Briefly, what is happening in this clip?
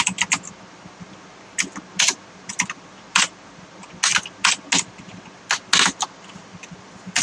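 Typing on a computer keyboard.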